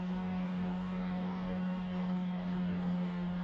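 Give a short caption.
Tractor engine running steadily under work.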